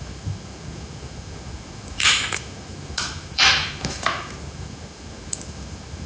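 Sharp plastic clicks and clacks as a small makeup pot's lid is snapped open and handled: the loudest about two seconds in, three more over the next two seconds, and a faint one later.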